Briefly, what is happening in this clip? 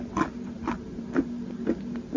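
Chewing a mouthful of water-soaked chalk: a bite.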